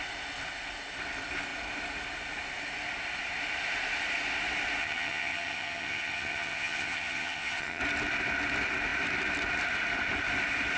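Heavy typhoon surf breaking against a sea cliff: a steady roar of pounding waves and wind-driven spray, which jumps louder about seven and a half seconds in.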